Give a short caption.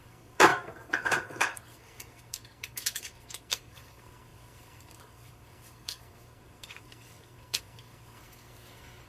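Scattered light metallic clicks and knocks as a screwdriver and hands work on the sheet-metal housing of a fluorescent light fixture.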